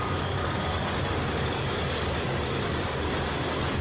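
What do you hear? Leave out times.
Loaded coal train of steel hopper cars rolling steadily through a curve, with continuous rail noise and thin, high wheel squeal.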